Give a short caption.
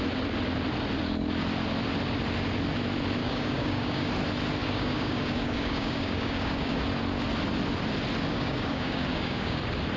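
Single-cylinder dirt bike engine running at a steady pull under a rider, mixed with heavy wind rush over the camera microphone.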